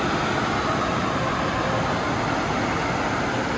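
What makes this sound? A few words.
car wash dryer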